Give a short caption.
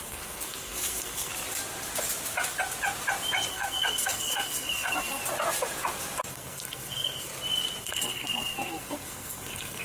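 Domestic hens clucking.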